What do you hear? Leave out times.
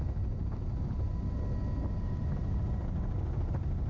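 Helicopter in flight with its doors off: loud, steady rotor and engine noise with wind rushing past the open cabin, and a thin steady whine above it.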